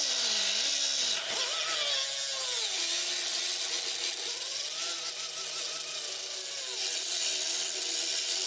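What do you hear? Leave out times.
Air saw (pneumatic cutting tool) cutting through the car's sheet-steel floor pan.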